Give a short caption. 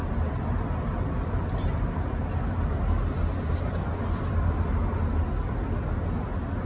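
Steady low rumble of a road vehicle driving, engine and road noise without a break.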